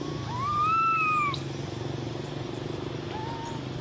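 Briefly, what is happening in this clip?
Baby macaque crying.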